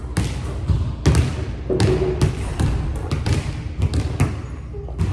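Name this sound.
basketball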